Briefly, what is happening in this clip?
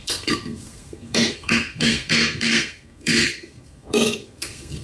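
Metal spoon clinking and scraping against a ceramic plate while scooping rice: a run of short knocks.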